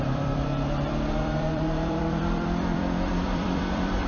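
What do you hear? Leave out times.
Lancia Delta HF Integrale's turbocharged four-cylinder engine, heard from inside the race car's cockpit on a flying lap.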